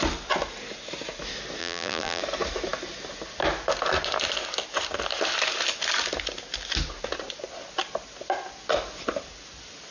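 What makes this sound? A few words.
card pack wrapper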